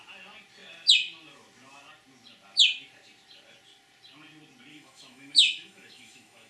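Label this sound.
budgie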